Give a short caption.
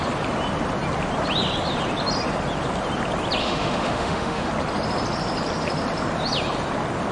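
Brook babbling and rushing steadily over stones.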